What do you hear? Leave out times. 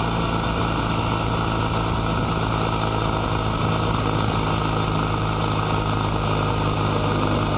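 Kawasaki W800 CAFE's air-cooled 360° vertical-twin engine and exhaust running at a steady cruise on the road, heard close to the bike with wind and road noise.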